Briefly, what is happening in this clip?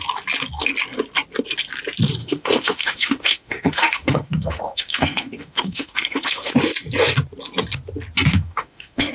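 Close-miked mukbang eating sounds: wet chewing of butter-garlic seafood boil and sweet corn, a rapid run of moist clicks and squishes.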